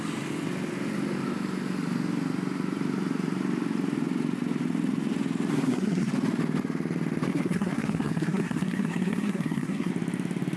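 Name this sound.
motorcycle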